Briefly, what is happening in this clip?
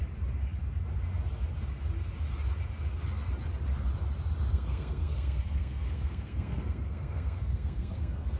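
Freight cars of a long CSX train rolling past close by: a steady low rumble of steel wheels on the rails.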